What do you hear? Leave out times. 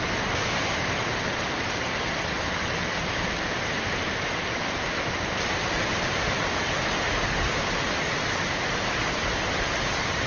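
Heavy rain pouring down steadily, an even rushing hiss.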